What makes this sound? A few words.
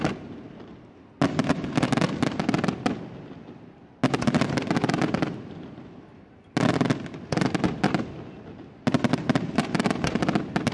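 fireworks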